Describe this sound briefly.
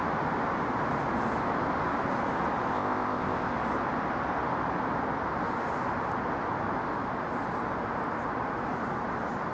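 Steady outdoor street background noise, an even hiss that starts abruptly and slowly fades.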